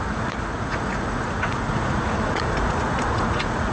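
Cat chewing on a catfish: sharp, irregular crunching clicks of its teeth on the fish, the loudest about half a second in, then softer ones roughly once a second.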